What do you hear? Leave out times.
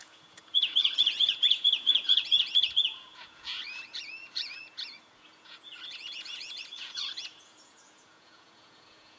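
Brown treecreeper calling.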